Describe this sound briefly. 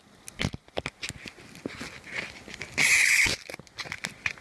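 Handling of a small cardboard product box as it is opened and its sticker removed.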